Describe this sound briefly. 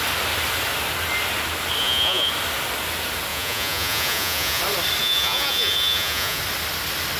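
Heavy rain pouring down steadily onto a flooded street, with cars driving slowly through the standing water.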